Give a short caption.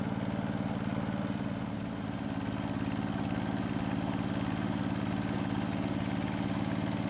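Two-wheel hand tractor's single-cylinder diesel engine running steadily as it drives a rotary tiller through a flooded, muddy rice paddy.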